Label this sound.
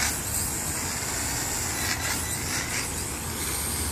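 quadcopter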